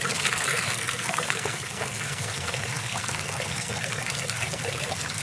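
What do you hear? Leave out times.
Stream water running over rocks, growing gradually quieter.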